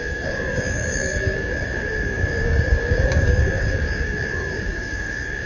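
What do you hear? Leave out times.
Night bush chorus.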